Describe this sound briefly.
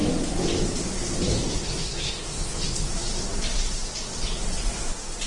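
Ceiling-mounted square rainfall shower head running, water falling in a steady hiss onto a tiled shower floor.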